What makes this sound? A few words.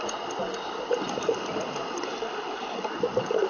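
scuba regulator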